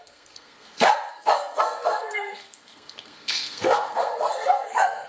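A dog barking in two runs of short, sharp barks and yips, the second run starting about three and a half seconds in.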